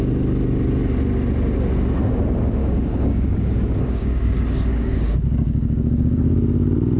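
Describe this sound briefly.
Yamaha Tenere 700's parallel-twin engine under way.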